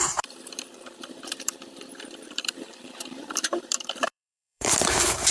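Small metal clicks and taps from fitting the exhaust pipe and its collar onto a 1.2 hp outboard motor, over a faint steady hum. The sound cuts out just after four seconds, then louder clinks and clatter come in near the end.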